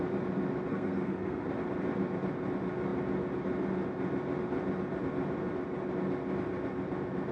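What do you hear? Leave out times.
Marine diesel engine running steadily: a constant hum with several fixed pitches that holds level throughout.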